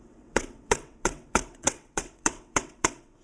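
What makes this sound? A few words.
tapping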